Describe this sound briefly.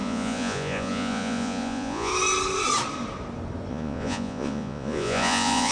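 FPV racing quadcopter's brushless motors and propellers whining in flight, the pitch gliding up and down with the throttle.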